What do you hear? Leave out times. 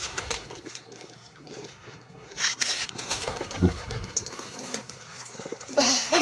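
Kasuri pigeons cooing in a loft, low and intermittent.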